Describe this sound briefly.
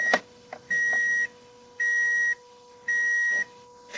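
A car's ignition key clicking as it is turned to on.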